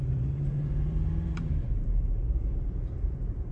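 Car running at low speed, heard from inside the cabin: a steady low rumble of engine and road, with an engine hum that fades back into the rumble about one and a half seconds in.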